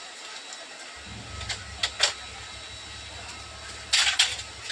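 Steady airliner cabin hum, with a low drone setting in about a second in, broken by two sharp clicks and then a louder short clatter a little after four seconds.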